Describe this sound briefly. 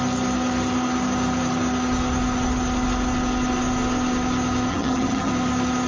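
Excavator engine and hydraulics running steadily while a hydraulic stump-planer attachment is lowered toward the stump.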